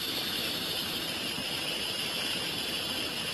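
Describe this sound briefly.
Steady background hiss with a faint click or two, no distinct mechanical sound.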